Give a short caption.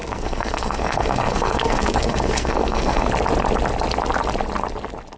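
Hot oil sizzling with dense, irregular crackling, as in deep-frying.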